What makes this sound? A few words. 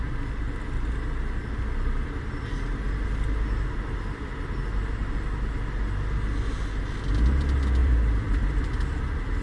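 car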